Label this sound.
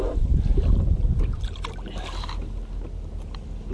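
water splashing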